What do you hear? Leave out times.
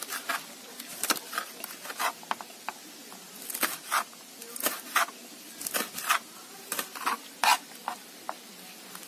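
Kitchen knife slicing green chillies on a plastic cutting board.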